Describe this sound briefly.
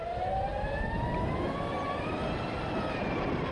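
Sodi RTX electric kart's motor whining as it moves off at low speed.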